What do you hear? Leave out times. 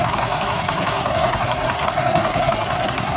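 Walking tractor's single-cylinder diesel engine running steadily with a fast, even chugging beat, working under load while it pulls a mouldboard plough through the soil.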